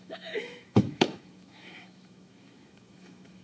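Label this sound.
knock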